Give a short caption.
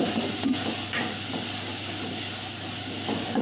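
Wooden spatula stirring minced meat and green peppers in a steel pot, scraping and knocking against the pot irregularly, over a steady sizzle of frying.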